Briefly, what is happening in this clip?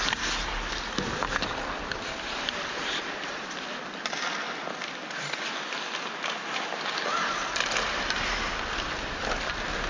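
Ice hockey skates scraping and carving on the ice, with scattered clacks of sticks and puck.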